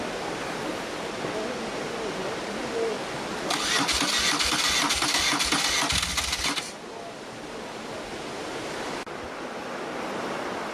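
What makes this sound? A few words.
motorcycle starter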